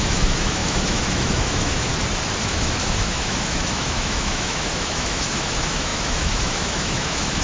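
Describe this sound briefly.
Steady rain with low rolls of thunder that swell and fade.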